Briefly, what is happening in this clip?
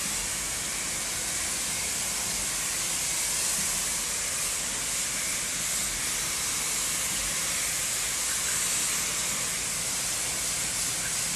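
Self-service car wash pressure-washer wand spraying a steady high-pressure jet of water onto a control panel: a continuous hiss with the spatter of water striking the panel.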